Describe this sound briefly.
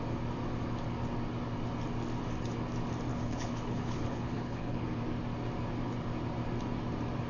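Hands rubbing and patting a foaming cleanser over a wet face: soft, irregular wet rubbing with faint clicks, over a steady low hum.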